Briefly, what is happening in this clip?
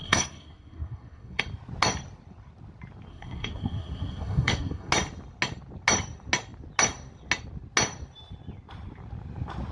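Hand hammer striking the steel gear and shaft assembly of a 5 kg demolition hammer, knocking the shaft loose from the large gear. Sharp, ringing metal blows: four spaced ones, a short lull.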